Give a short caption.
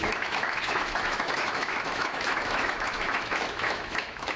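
Audience applauding.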